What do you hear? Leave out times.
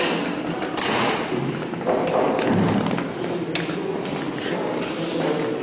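Three sharp bangs with an echoing tail in a hard, tiled room.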